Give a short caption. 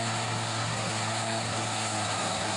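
International Harvester diesel farm tractor pulling a weight-transfer sled under load, its engine running steadily throughout.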